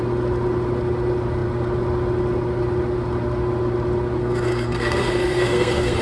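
Horizontal metal-cutting band saw running steadily, its motor humming as the blade feeds slowly down through a metal tube. About four and a half seconds in, the cutting sound turns brighter and a little louder.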